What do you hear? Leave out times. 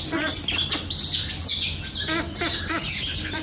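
Domestic ducks quacking.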